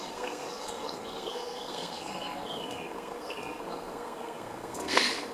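Small songbirds singing and chirping over a steady outdoor hiss, with a single brief, loud, harsh burst of sound about five seconds in.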